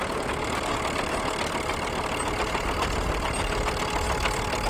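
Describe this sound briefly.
Vintage crawler tractor engine running steadily as the tractor works the field pulling a plough.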